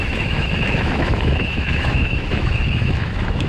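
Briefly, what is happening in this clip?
Propain Tyee mountain bike riding fast down a dirt singletrack: wind rushing over the microphone with tyres rolling on dirt and the bike rattling and knocking over bumps.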